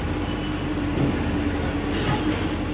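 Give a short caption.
Heavy diesel excavator machinery running, a steady droning hum over a low rumble.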